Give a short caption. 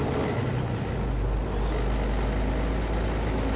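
Semi truck's diesel engine heard inside the cab, pulling up through the gears as the truck gets under way.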